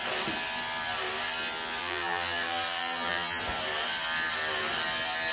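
Wahl electric pet clippers buzzing steadily as they shave through a Persian cat's long coat, the pitch wavering slightly as the blades work through the fur.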